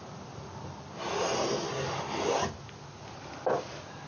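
Felt-tip paint marker dragged across a canvas in one stroke of about a second and a half, a faint rasping scratch as the line is drawn. A short, sharper sound follows near the end.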